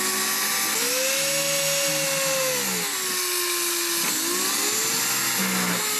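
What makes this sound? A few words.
angle grinder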